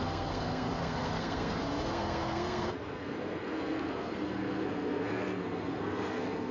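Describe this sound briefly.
360 sprint car's V8 engine at racing speed, heard onboard, its pitch rising and falling over and over as the throttle is opened and lifted around the oval.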